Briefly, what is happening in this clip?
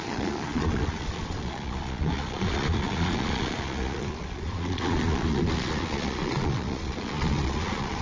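Propeller wash churning and splashing at the stern of a large motor yacht as she manoeuvres off the quay, a steady rush of water that swells louder several times, with wind on the microphone.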